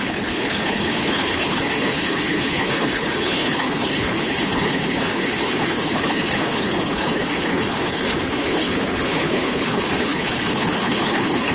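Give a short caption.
Tank cars of a Canadian National manifest freight train rolling past close by: a steady, loud rumble of steel wheels on the rails.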